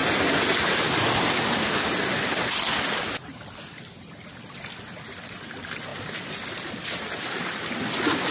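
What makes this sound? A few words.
waves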